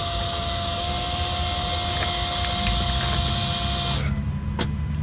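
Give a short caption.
Factory electric fuel pump of a 2011 Ford F-250's 6.7L Power Stroke diesel priming at key-on.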